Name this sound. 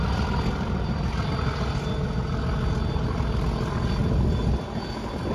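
diesel locomotive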